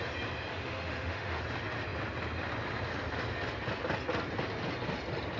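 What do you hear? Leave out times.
Diesel freight locomotives and their train rolling past, wheels clicking over rail joints.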